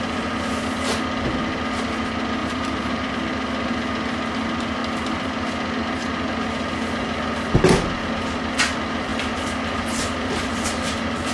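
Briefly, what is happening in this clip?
Värnamo metal shaper.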